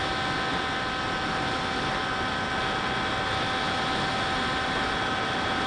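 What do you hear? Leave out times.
Model airplane's motor and propeller running steadily, heard from the onboard camera with wind rush, a constant whine over a steady hiss.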